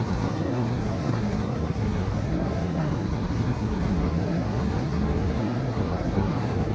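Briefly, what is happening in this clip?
Steady rushing noise of a car driving along at an even speed: tyre roar on the asphalt mixed with wind rush, heaviest in the low range and unbroken throughout.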